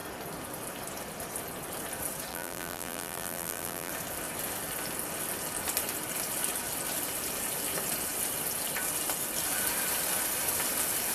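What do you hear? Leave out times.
Raw shrimp sizzling in hot oil in a cast iron skillet.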